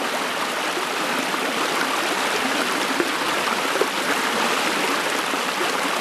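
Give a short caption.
Small rocky stream spilling over a low ledge of stones into a shallow pool: a steady rush and splash of water.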